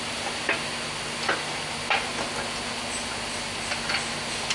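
Sharp metallic clicks and taps of hands and fasteners on a steel engine guard cover as it is refitted: three clear clicks in the first two seconds, the third the loudest, then a few lighter ticks near the end, over a faint steady hum.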